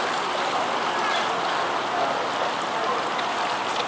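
Steady splashing and churning of water as a child kicks across a swimming pool on a kickboard.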